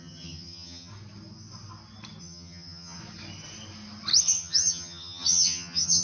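A run of short, loud, high-pitched calls, each rising then falling, begins about two-thirds of the way in and repeats several times, after fainter chirps earlier.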